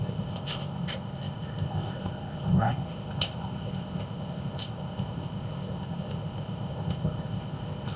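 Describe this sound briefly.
Food being prepared by hand at a kitchen counter: a handful of sharp clicks and clatters from utensils and containers.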